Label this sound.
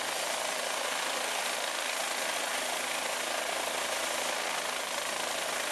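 helicopter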